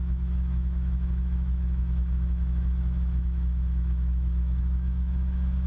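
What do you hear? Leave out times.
Small personal hovercraft's engine and fan running steadily under way, a constant low drone with no change in pitch.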